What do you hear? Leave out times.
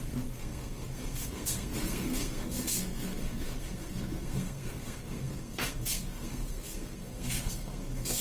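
A whiteboard being wiped clean by hand.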